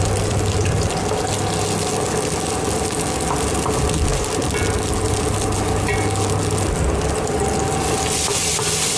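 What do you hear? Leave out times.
Butter sizzling in a stainless steel pan, with sliced garlic frying in it, and a wooden spatula stirring and scraping now and then.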